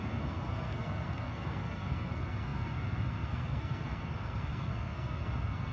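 Freight train of loaded flat wagons rolling past: a steady rumble of wheels on the rails.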